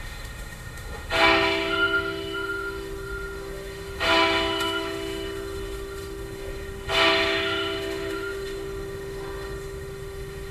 wülfrath, kirchplatz, atmo in kleiner gasse - wuelfrath, kirchplatz, atmo in kleiner gasse
windspiel mit blättern, schritte und leise stimmen hinter fenstern, eine alte tür
project: social ambiences/ listen to the people - in & outdoor nearfield recordings